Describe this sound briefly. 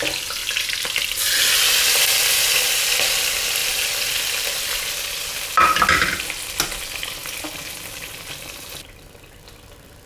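A tempering of garlic, ginger and whole red chillies sizzling in hot oil.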